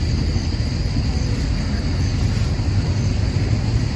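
Insects, crickets by the sound, chirping in a steady high drone over a constant low rumble.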